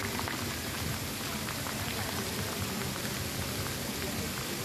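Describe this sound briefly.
Arching fountain water jets spraying down onto a wet paved walkway: a steady splashing with a fine patter of falling droplets.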